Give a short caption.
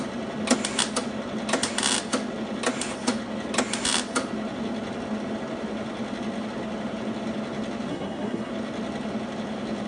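MIG welder laying short tack and stitch welds on sheet-steel car body structure.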